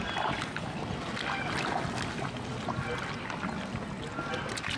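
Hands digging and groping in wet mud and shallow water, giving irregular squelches and small splashes.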